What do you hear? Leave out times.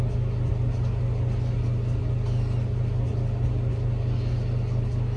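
Steady low hum of background noise with no other clear sound.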